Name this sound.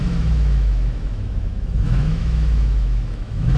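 car engine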